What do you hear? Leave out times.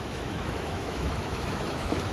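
River water rushing over shallow rocky rapids, a steady rush with no distinct events.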